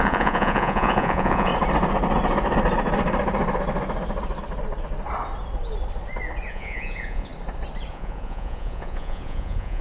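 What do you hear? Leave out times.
Steam locomotive hauling a passenger train.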